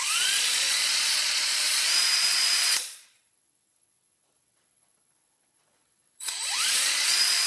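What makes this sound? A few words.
cordless drill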